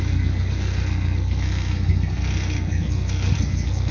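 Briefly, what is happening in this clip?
Narrowboat's inboard engine running steadily while cruising, a constant low beat with no change in speed.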